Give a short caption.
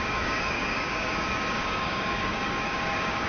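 Boeing 787-8's two GEnx turbofan engines at takeoff power during the climb-out: a steady jet rumble and rush, with several thin whining tones coming and going above it.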